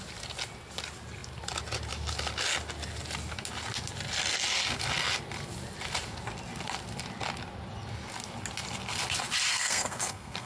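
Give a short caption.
Gloved hands handling a men's long zip wallet and its foam insert, quietly: soft rustling and scraping, sharp clicks, and a few short scratchy rasps.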